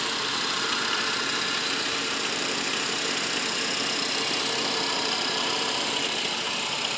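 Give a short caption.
Mercedes SLK230 Kompressor's supercharged 2.3-litre four-cylinder engine idling steadily, loudest with the bonnet open over the engine and quieter from beside the car.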